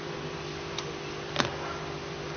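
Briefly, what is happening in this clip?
Steady mechanical hum with a few fixed low tones.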